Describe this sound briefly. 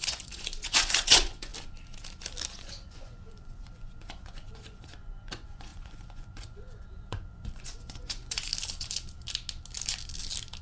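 Foil wrappers of 2020-21 Upper Deck Series 1 hockey card packs being torn open and crinkled by hand, in irregular bursts of rustling.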